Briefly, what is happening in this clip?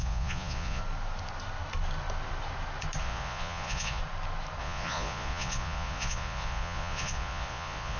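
Computer mouse clicks and key presses, irregular and often in quick pairs, over a low steady hum.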